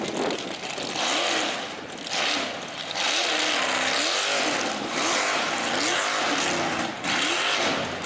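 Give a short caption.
Mud truck engine revving hard with the tires spinning as it churns through deep mud.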